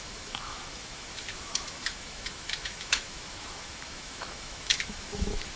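Computer keyboard being typed on: scattered, irregular key clicks. A short low thump comes near the end and is the loudest sound.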